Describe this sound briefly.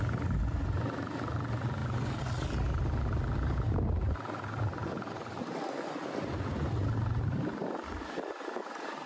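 Wind buffeting the microphone on a moving motorcycle over a steady rush of wind and road noise.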